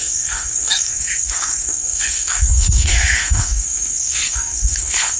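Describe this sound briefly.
Rural outdoor ambience: insects buzzing steadily at a high pitch, with many short bird chirps over it. Several low rumbles come and go.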